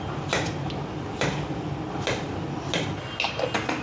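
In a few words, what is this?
kitchen knife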